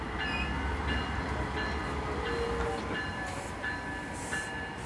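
Amtrak passenger train rolling slowly past, its coach wheels rumbling on the rails, with short high squeals from the wheels coming and going several times.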